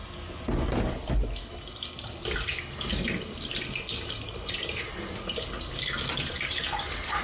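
Cold kitchen tap running into a stainless steel sink, water splashing over a cured salmon fillet as hands rub the salt-and-sugar cure off it, with uneven splashes throughout. A sudden loud knock and splash about half a second in.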